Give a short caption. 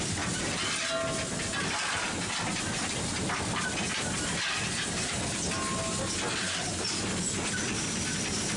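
Steady running noise of GWR Modified Hall steam locomotive No. 6990 under way, heard on the footplate, with irregular metallic scrapes and clatters as the fireman shovels coal from the tender.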